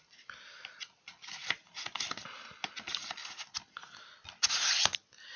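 Hands handling a DVD case: a run of light plastic clicks and rustles, with a louder scraping rustle about four and a half seconds in.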